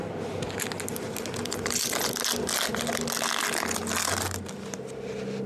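Crinkling and tearing of a foil trading-card pack wrapper being handled and opened, a burst of quick crackles in the middle of the stretch that then dies down.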